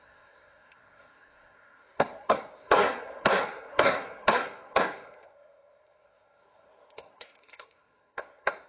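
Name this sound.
hammer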